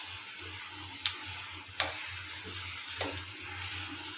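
Thin rice-flour and urad-dal crepe (soru chakli) sizzling softly in a little oil in a frying pan, with a few light clicks about one, two and three seconds in.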